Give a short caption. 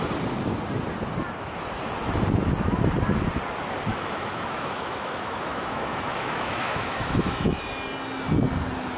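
Surf washing on the shore under steady wind, with gusts buffeting the microphone several times. Late on comes a faint thin whine from the RVJET flying wing's electric pusher motor as it flies past.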